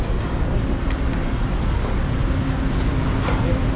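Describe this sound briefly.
TTC Line 2 subway train noise: a steady low rumble with a constant hum, and a few faint brief higher sounds over it.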